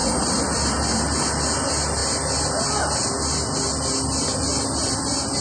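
Steady high-pitched insect buzzing outdoors, pulsing evenly all the way through, over a faint low rumble.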